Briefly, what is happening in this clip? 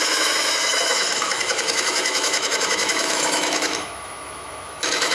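Wood lathe spinning an epoxy-resin-and-hardwood bowl blank at about 900 rpm while a negative rake carbide scraper cuts its face, a continuous rough cutting noise over the lathe's running hum.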